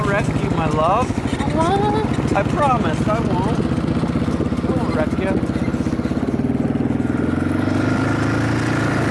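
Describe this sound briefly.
Four-wheeler (ATV) engine running steadily while being ridden over snow, its pitch shifting a little with the throttle.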